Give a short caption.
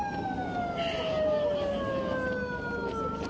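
Police vehicle siren in a slow wail.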